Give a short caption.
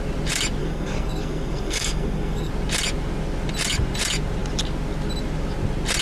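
A vehicle engine idles with a steady low hum under about ten short, sharp clicks at irregular intervals.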